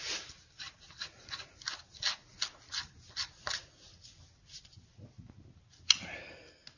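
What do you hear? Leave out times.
Hand screwdriver turning Phillips screws into a Triumph motorcycle's aluminium gearbox outer cover.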